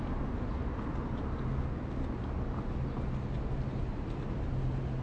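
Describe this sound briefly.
Road traffic on a city street.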